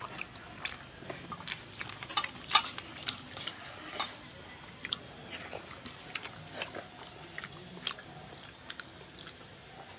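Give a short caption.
Eating rice with the fingers from a steel plate: scattered light clicks of fingers and rice against the plate, along with chewing.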